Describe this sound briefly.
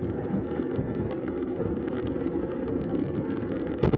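Steady rushing wind and tyre noise on a camera riding along on a road bicycle, with a few sharp clicks scattered through.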